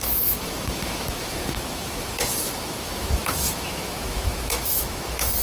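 A series of sharp clicks, roughly one a second, from the radio transmitter's switch being worked to tilt the drone's camera gimbal, with a few short hisses in between.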